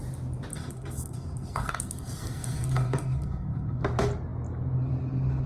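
Suunto Ocean dive watch being handled and lifted out of its box: soft rustling of the packaging with a few sharp clicks and light taps, a quick cluster of clicks halfway through and the loudest single click a little later, over a steady low hum.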